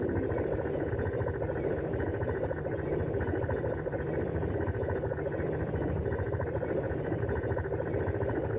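Experimental tape collage of radio and field recordings and samples: a dense, steady, grainy texture, with a single held tone coming in near the end.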